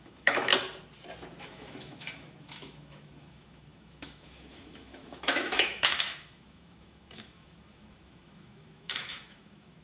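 Hard plastic clicks and clatters from an HP F2410 all-in-one printer's casing as it is worked apart and its top section is lifted off, in irregular bursts with the loudest clatter a little past halfway and another near the end.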